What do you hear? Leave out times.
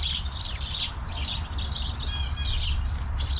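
Small songbirds chirping steadily, many short chirps overlapping in a continuous chatter, over a low steady rumble.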